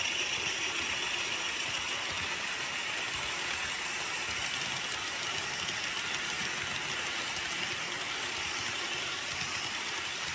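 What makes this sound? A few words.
model train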